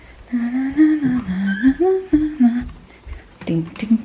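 A woman humming a short tune without words: a few held notes stepping up and down in pitch, with low bumps from the camera being handled in the second half.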